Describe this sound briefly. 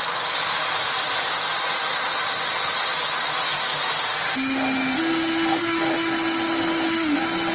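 Cordless drill running with an abrasive bit, sanding a knife's wooden handle: a steady motor whine with grinding noise.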